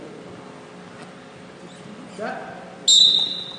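A referee's whistle blown once, short and loud, about three seconds in, over a faint murmur of voices in the gym.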